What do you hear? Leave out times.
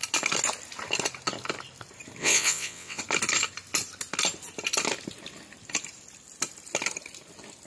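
Pipe wrench tightening the blue plastic compression nut on a polyethylene water-pipe fitting.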